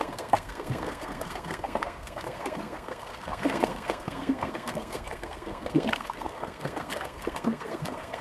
Misery Bay, Manitoulin Island, ON, Canada - Misery Bay summer midday
Warm summer day at Misery Bay. Waves on rocky shoreline. Zoom H2n with EQ/levels postprocessing.